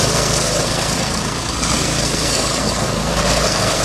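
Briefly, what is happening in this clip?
Small gas engine of an off-road go-kart buggy running hard as the kart slides and spins on loose gravel, with gravel and dirt crunching and spraying under the tyres.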